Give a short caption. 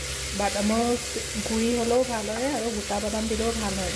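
Diced potatoes, tomato and green chillies sizzling in oil in a nonstick frying pan, stirred with a wooden spatula. A voice talks over the frying through most of it.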